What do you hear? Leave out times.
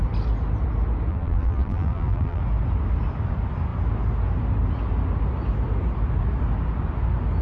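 Outdoor background noise: a steady low rumble with a faint hiss above it, without any distinct event standing out.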